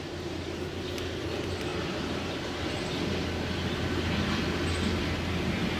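Distant train rumbling on the line: a steady low drone with a wide hiss that slowly grows louder.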